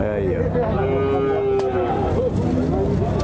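Zebu-type cattle mooing in a crowded pen, with one long steady moo lasting about a second near the middle.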